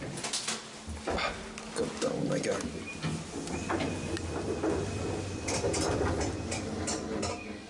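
Hydraulic elevator car in motion: a steady low hum from about a second in, with scattered clicks and knocks and a faint high whine in the second half.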